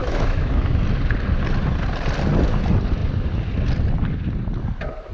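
Wind on the microphone and a mountain bike's tyres rolling fast over dry, loose dirt, with scattered clicks and rattles from the bike. The rush drops off briefly about four and a half seconds in.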